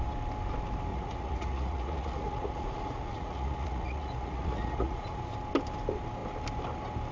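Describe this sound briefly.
Off-road vehicle's engine running at idle: a steady low rumble that swells now and then as it moves off along the track.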